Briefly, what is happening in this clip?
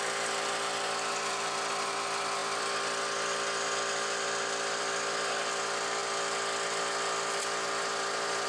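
Air compressor running steadily, a constant motor hum and hiss that does not let up.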